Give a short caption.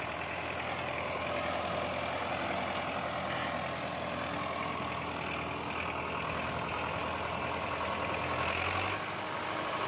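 Farmtrac 6060 tractor's diesel engine running steadily under load while it drives a rear rotary tiller chewing through roadside weeds and brush.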